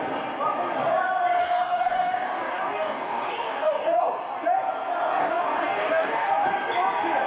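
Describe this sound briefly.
Basketball game sound from an old videotape played back on a TV: a ball bouncing on a gym floor over a steady background of many voices from the crowd and players in the hall.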